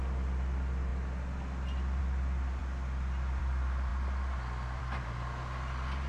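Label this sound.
tractor engine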